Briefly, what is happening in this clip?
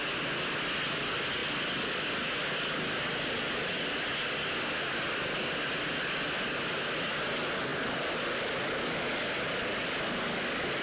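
Rescue helicopter hovering low overhead.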